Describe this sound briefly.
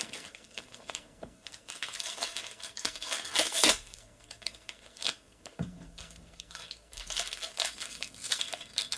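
Foil wrapper of a 2018 Bowman baseball card pack crinkling and being torn open by hand, an irregular crackle with sharp rips.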